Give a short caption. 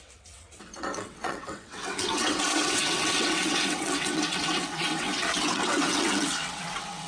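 Toilet flushing.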